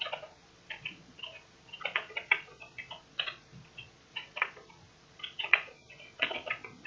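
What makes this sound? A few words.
keyboard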